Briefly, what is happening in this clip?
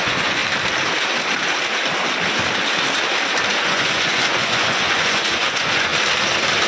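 Heavy rain mixed with small hailstones falling steadily on concrete, bricks and open ground: a dense, even hiss that holds level throughout.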